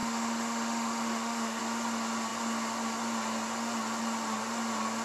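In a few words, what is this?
blender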